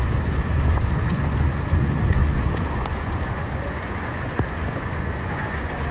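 Heavy wind rumble on the microphone with road noise from a motorbike ride through heavy rain, and a hiss of rain over it. It eases off near the end.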